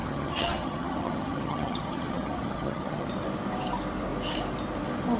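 Steady room hum with a faint high steady tone, broken by short clicks of handling about half a second in and twice more around the middle.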